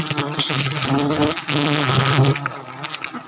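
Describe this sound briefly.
Flying insects buzzing close by: a low drone that wavers in pitch and comes and goes.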